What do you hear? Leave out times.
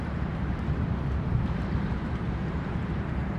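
Steady rumble and rush of a boat under way: engine running with water and wind noise.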